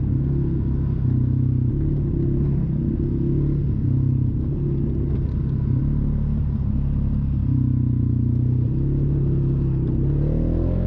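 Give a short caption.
Polaris Sportsman 570 ATV's single-cylinder engine running while riding, its pitch rising and falling a couple of times as the throttle is opened and eased off.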